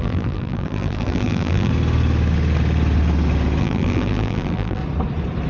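Suzuki Mehran's small three-cylinder petrol engine running in reverse gear, heard from inside the cabin. It swells louder about one and a half seconds in as the car is driven back, then eases off about two seconds later.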